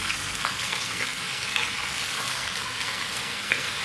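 Chicken pieces frying in desi ghee in a karahi, a steady sizzle as the chicken is browned, with a few faint scraping ticks of stirring.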